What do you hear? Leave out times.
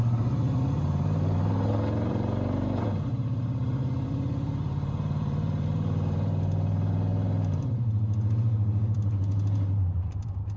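Chevrolet Silverado's 4.8-litre V8 with long-tube headers, true dual exhaust, no catalytic converters and no mufflers, heard from inside the cab under way.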